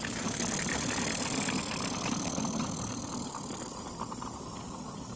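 Mamod Brunel live steam locomotive running along small-gauge garden track, with a steady hiss of steam over a low rumble. It grows gradually quieter as it moves away.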